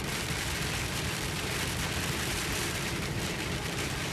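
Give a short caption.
Heavy rain pouring on a car's roof and windshield, heard from inside the moving car, with the car's steady low hum underneath.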